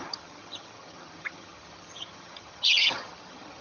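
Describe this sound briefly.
Bluebird calls.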